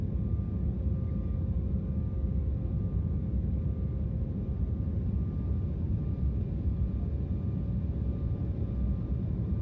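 Jet airliner cabin noise heard from a window seat in flight: a steady low rumble of engines and airflow, with two faint steady whining tones on top.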